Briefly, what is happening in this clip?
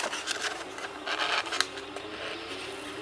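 Plastic wrapping being picked at with a fingernail and peeled off a metal Blu-ray steelbook case.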